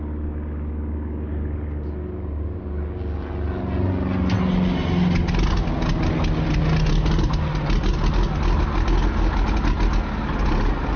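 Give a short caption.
Heavy truck diesel engine, freshly swapped into a Ford cabover, cranking steadily on the starter.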